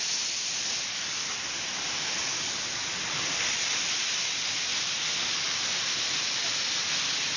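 Waterfall's water rushing, a loud, steady hiss.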